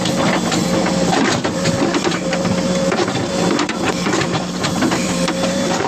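Backhoe loader's diesel engine running under hydraulic load as the backhoe digs soil: a steady engine hum and whine with constant mechanical clatter and knocking. The whine cuts out shortly before the end.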